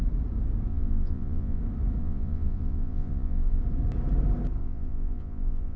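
Steady road and engine rumble inside the cabin of a Mitsubishi Pajero (Montero) SUV on the move, with a faint steady hum over it. A couple of light clicks sound about three and a half to four and a half seconds in.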